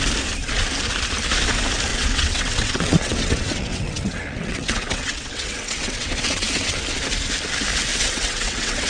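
Santa Cruz Bronson full-suspension mountain bike riding a dirt trail covered in loose leaves: continuous tyre and leaf noise with rattling and clicking from the bike, over a steady low rumble.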